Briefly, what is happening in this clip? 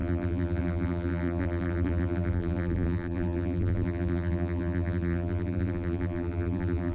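Volvo ECR88D 8.8-tonne compact excavator's diesel engine running steadily with the hydraulics working the boom, arm and slew, giving a steady hum.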